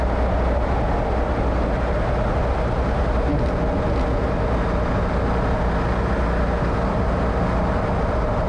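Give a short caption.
A road vehicle driving steadily, with a constant low engine and road rumble.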